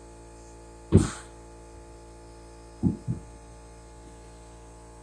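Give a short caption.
Steady low electrical hum with many evenly spaced overtones. About a dozen sharp clicks and knocks are scattered through it.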